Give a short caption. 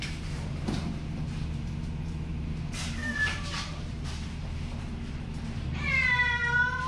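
A frightened, caged cat crying with about five drawn-out, wavering meows.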